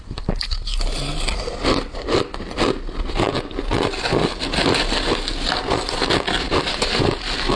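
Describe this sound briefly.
Crushed ice being bitten and chewed: dense, rapid crunching and crackling that goes on almost without a break.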